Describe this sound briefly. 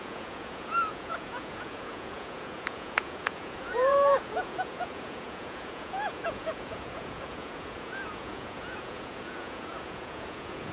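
Glacial mountain stream rushing over rocks, a steady hiss, with short voice sounds over it: brief calls here and there.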